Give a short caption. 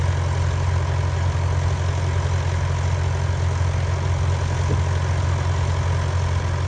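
A 1961 Massey Ferguson 35's 2.5-litre three-cylinder diesel engine runs steadily while pulling a plough through the soil.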